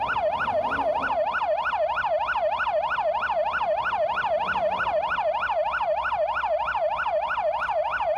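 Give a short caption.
Emergency vehicle siren sounding a fast, steady yelp.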